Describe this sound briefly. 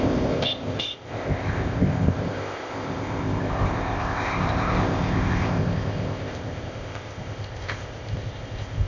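Volvo FH 500 tractor unit's six-cylinder diesel engine driving around the yard.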